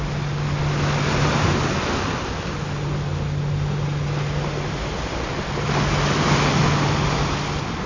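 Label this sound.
ocean waves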